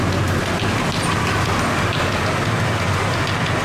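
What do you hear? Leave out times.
Steady background noise of street traffic, with occasional short clicks and taps scattered through it.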